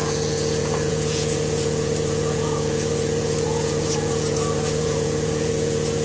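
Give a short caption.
A steady mechanical hum with several fixed tones, unchanging in level, under faint soft crackles of bread being crumbled by hand over minced chicken.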